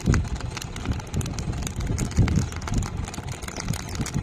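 Corn cobs roasting directly on glowing charcoal, with the coals crackling in irregular sharp clicks over uneven low rumbling.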